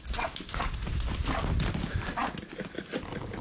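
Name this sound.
duck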